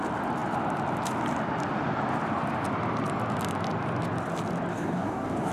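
Steady rush of distant road traffic, with faint scratchy clicks from a gloved hand rubbing soil off a freshly dug-up object.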